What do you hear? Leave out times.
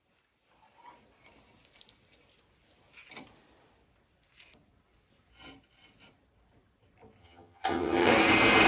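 Drill press running, its bit cutting a large hole through a metal gas cap.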